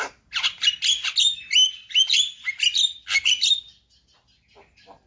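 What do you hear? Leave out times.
Javan myna singing a rapid, varied string of harsh squawks, chirps and gliding whistles.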